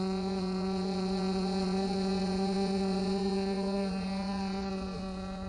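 Radio-controlled model plane's small engine running at full throttle, a steady high buzz held ready for a hand launch; it grows a little fainter over the last two seconds.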